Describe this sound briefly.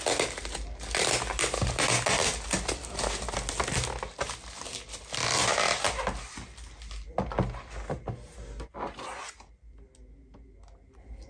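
A padded plastic mailer being torn open.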